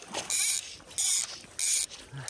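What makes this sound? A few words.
fishing reel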